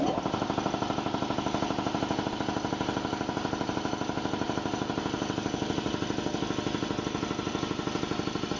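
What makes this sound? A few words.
air compressor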